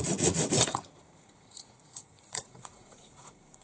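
Fine-toothed hand saw cutting through a yellow plastic part held in a vice: fast, short rasping strokes that stop about half a second in. Then a few light clicks and taps as the cut plastic part is handled.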